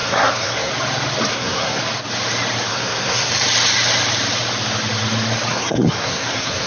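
Pork ribs, and garlic slices before them, frying in bubbling oil in an aluminium pot: a steady sizzle that swells louder and higher about four seconds in. Two short thumps stand out, a small one near the start and a louder one about six seconds in.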